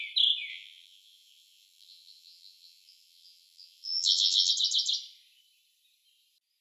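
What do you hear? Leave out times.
Siberian blue robin singing.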